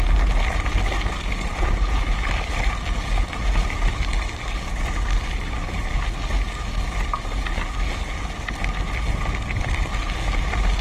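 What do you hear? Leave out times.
Wind buffeting the microphone of a moving camera, over the steady rolling noise of tyres on a gravel road, with scattered small clicks of stones.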